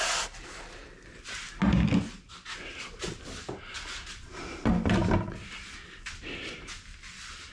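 A hand scoop scraping into a bucket of molding sand and sand being dumped onto a wooden flask, with two heavy thumps about one and a half and four and a half seconds in. Between and after them, hands rub and spread the loose sand.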